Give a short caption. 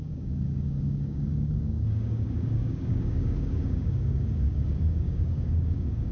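Car engine and road rumble heard from inside the cabin as the car pulls away and drives along a city street.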